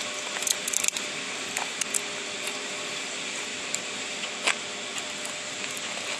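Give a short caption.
Wood fire crackling in a metal fire pit, with scattered sharp pops.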